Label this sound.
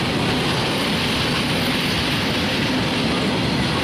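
freight train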